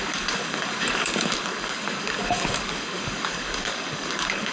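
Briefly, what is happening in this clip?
Footsteps through forest undergrowth.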